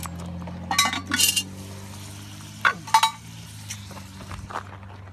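Metal utensils clinking against a cast iron camp Dutch oven: a few sharp clinks about a second in, again around a second and a half and three seconds, and a lighter one near the end, over a steady low hum.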